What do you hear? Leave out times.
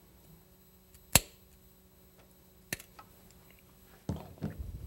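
Hand work on a rubber fuel line at a carburetor.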